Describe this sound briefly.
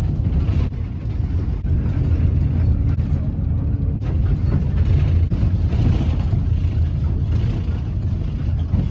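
Steady low rumble of engine and road noise inside a moving vehicle.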